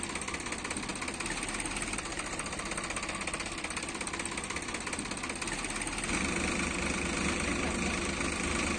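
Sonalika DI 42 RX tractor's diesel engine running steadily, growing louder about six seconds in. The sound cuts off suddenly near the end.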